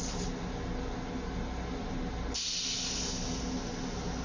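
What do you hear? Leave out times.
Inside a Metro-North M7 railcar restroom: the steady low rumble of the railcar, with spells of the sink faucet's water running and a few sharp knocks.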